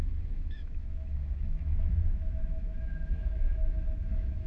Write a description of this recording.
Mic/Recorder: Aquarian H2A / Fostex FR-2LE